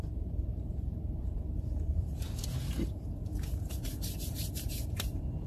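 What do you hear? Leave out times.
Steady low rumble of a car cabin, broken by scattered short rustles and clicks of food and wrapper handling.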